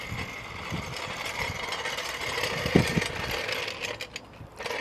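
A steel floor jack rolled across asphalt by its handle, its wheels rattling and grinding steadily, with a couple of knocks about three seconds in. It goes quieter near the end as the jack stops.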